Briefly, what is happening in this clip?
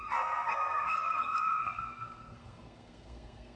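Shelter dogs in their kennels whining and barking.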